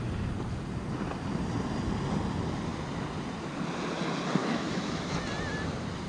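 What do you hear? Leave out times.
Ocean surf breaking and washing up a sandy beach, swelling and easing in slow surges.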